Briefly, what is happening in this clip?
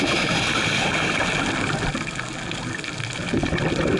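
A scuba diver breathing through a regulator underwater: short hissing inhalations alternate with longer gurgling rushes of exhaled bubbles, about five breath cycles at an even pace.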